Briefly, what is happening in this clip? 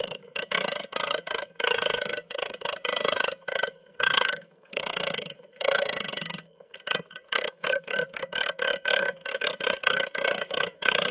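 A hand gouge cutting into a yew blank in many quick, short scraping strokes. Later a handheld rotary tool starts up with a loud, high-pitched whine that wavers in pitch as it grinds into the wood.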